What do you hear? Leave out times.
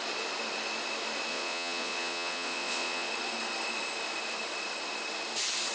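R160 New York City subway train pulling into the station along the platform.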